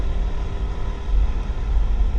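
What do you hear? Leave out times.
Motorcycle riding noise: steady wind rumble buffeting an action camera's built-in microphone over the running engine and road noise.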